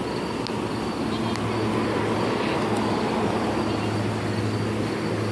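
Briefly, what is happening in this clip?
Crickets chirping steadily in short evenly repeated pulses over a low steady hum.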